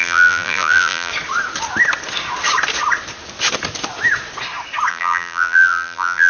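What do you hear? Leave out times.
Small birds chirping in quick repeated calls.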